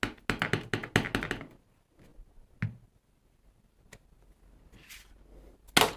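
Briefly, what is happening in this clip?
Craft supplies being handled and set down on a tabletop.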